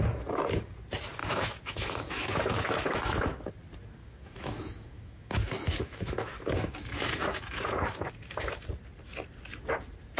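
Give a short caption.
Paperback manga volumes handled on a wooden desk: pages flipped and riffled with papery rustling, and several soft knocks as books are picked up and set down on the tabletop.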